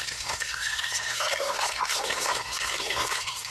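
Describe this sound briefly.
Water trickling and splashing steadily, with many small clicks and drips.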